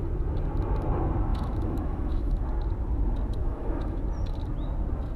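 Scattered sharp clicks of a wood pigeon's beak pecking seed in a plastic feeder tray, over a steady low rumble, with two faint high chirps from a small bird about two-thirds of the way through.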